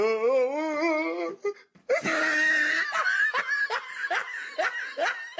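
Loud, exaggerated laughter: a long wavering laugh, then, after a short break, a rapid run of short rising 'ha' laughs, about four a second.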